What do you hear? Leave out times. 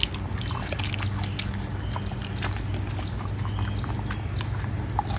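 German Shepherd chewing and gnawing a raw beef rib, with irregular sharp crunches and clicks of teeth on bone. A steady low hum runs underneath.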